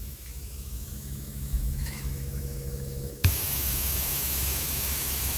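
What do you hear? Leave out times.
Water spraying in a steady hiss to mist a cockatiel as it bathes.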